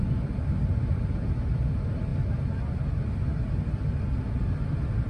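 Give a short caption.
Steady low rumble of airliner cabin noise inside a Boeing 787-9 on approach to landing: engine and airflow noise heard through the fuselage, even in level throughout.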